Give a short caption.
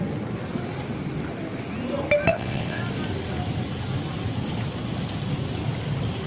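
Heavy monsoon rain falling steadily on a flooded street, a continuous wash of rain and water noise.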